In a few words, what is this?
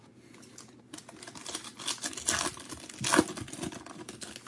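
foil wrapper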